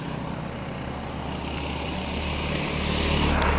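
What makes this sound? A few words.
vehicle engine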